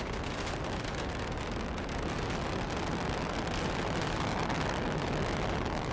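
Falcon 9 rocket's first-stage engines firing in powered ascent, a steady, deep rumble that holds without a break.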